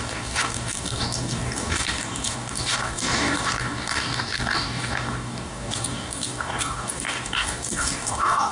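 Tabby cat chewing and biting slices of turkey off a plate, close to the microphone: irregular chewing clicks. A brief, louder, higher-pitched sound comes about eight seconds in.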